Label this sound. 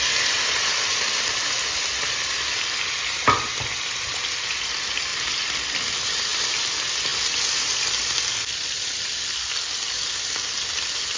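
frying meat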